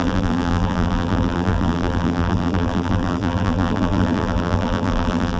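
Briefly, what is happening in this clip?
Air-cooled diesel engine of a hydraulic concrete mixer machine with lift, running steadily with a rapid, even low pulse.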